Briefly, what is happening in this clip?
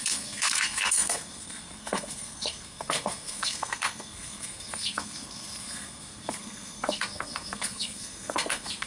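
Metal hand tools clicking and clinking against the bolts of a scooter engine's drive-side cover as a socket wrench with an extension is worked on them.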